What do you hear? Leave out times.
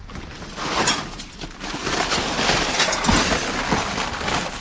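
Boxes and debris being shifted about inside a dumpster: continuous rustling and scraping with scattered clicks and knocks.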